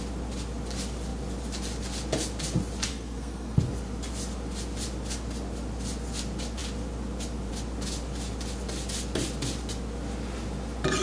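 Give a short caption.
Ink brush dabbing and dragging across unsized rice paper on a felt pad: a long run of light, dry, scratchy strokes.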